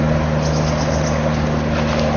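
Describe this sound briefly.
Steady mechanical hum with several pitches held at once, from an unseen motor or engine.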